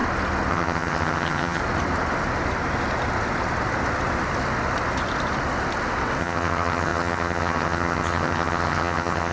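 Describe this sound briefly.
Steady rushing of a shallow river flowing over rocks, an even wash of sound that does not change.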